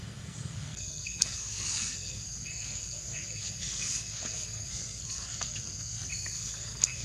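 Steady high-pitched insect chorus, two unbroken shrill tones that come in about half a second in, over a low rumble, with a few sharp clicks.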